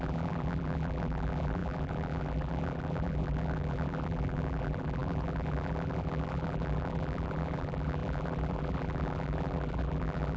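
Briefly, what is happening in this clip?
Royal Enfield Classic 350 (BS6) single-cylinder engine and exhaust running steadily at highway cruising speed, throttle held constant.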